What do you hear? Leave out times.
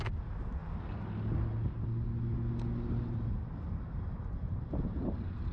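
A motor running steadily under a rumble of wind on the microphone, with a couple of sharp clicks.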